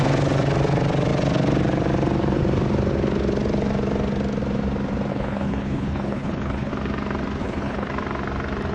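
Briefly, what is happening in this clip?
MBB-Kawasaki BK117-A3 twin-turbine helicopter flying low overhead: steady rotor beat with turbine whine.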